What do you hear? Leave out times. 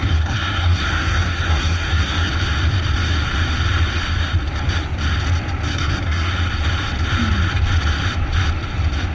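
Motorbike riding at steady cruising speed: the engine's low, even drone under wind rushing over the camera's microphone.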